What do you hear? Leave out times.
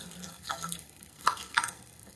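Liquid drain cleaner poured in a thin stream from a plastic jug into a bathtub drain, faintly trickling and dripping in irregular splashes.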